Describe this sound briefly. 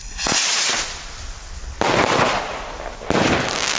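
Firework rockets going off.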